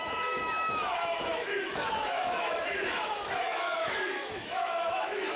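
A wrestling crowd in a hall shouting and yelling at the action in the ring. One long held shout stops about a second in, and after it come many overlapping short yells.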